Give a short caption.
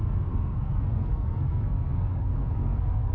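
Cabin sound of a Subaru WRX STI cruising at highway speed: a steady low drone from its turbocharged flat-four through a non-resonated cat-back exhaust, mixed with tyre and road noise.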